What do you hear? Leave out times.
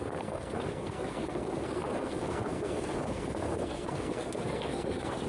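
Steady wind buffeting the microphone aboard a fishing boat at sea, with the boat's engine and rushing water running underneath as a continuous noise.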